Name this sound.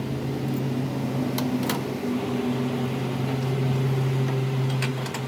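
lathe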